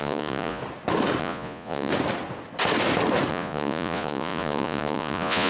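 Gunshots cracking across a city, about nine sharp reports, each echoing off for a moment, coming faster toward the end.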